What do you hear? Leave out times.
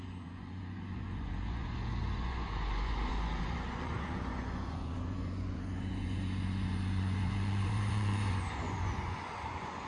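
Heavy diesel semi trucks passing on a highway, engine rumble with road and tyre noise.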